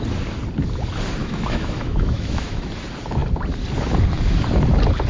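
Wind rumbling on the microphone over small waves slapping against a fishing kayak's hull, with a few light knocks. The wind gets louder about three and a half seconds in.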